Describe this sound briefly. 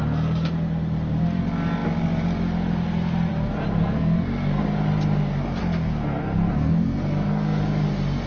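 Rally-prepared Honda Civic's engine idling, heard from inside the cabin.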